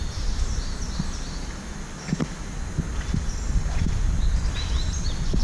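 Steady low background rumble with faint high chirping. A few sharp clicks or knocks come through it: one about two seconds in, and a louder pair just before the end.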